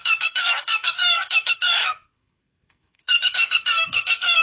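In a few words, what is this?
cockatiel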